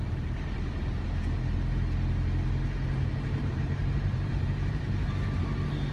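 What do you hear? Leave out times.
Isuzu Panther 2.3 diesel engine running at low speed in slow traffic, heard from inside the cabin as a steady low rumble.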